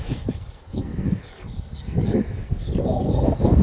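Small birds chirping high and repeatedly over open moorland, with a low rumble of wind on the microphone that grows louder toward the end.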